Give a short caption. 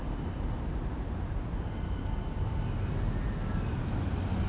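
City street ambience: a steady low rumble of traffic.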